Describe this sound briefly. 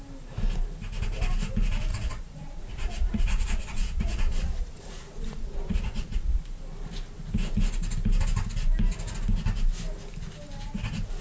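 Charcoal pencil scratching on toned paper in short, irregular hatching and shading strokes.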